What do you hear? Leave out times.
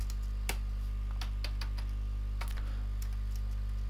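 Computer keyboard being typed on: irregular key clicks, some in quick runs, over a steady low hum.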